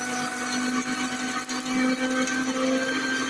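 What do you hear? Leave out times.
Electric mixer grinder running steadily with its jar held down by hand, grinding dry seed pods and roots to powder.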